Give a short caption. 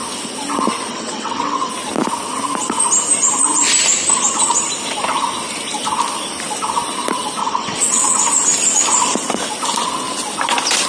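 A long bamboo pole knocking and rattling among mango-tree branches.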